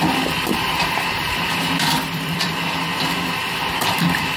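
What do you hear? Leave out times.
Homemade electric log splitter splitting firewood.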